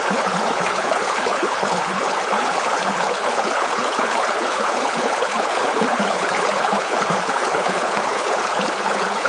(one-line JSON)
{"title": "Polenz valley, near Hohnstein, Deutschland - river Polenz water flow", "date": "2018-09-20 11:35:00", "description": "Polenztal, river Polenz in its deep valley, sound of water flowing and gurgling\n(Sony PCM D50)", "latitude": "50.97", "longitude": "14.10", "altitude": "188", "timezone": "GMT+1"}